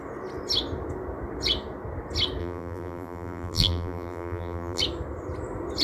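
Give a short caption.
A bird chirping over and over.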